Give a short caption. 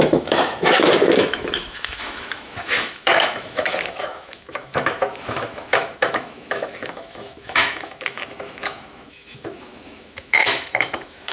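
Irregular metal clinks and knocks as a steel scroll chuck holding a wooden workpiece and a chuck holder are handled and clamped on a stopped wood lathe.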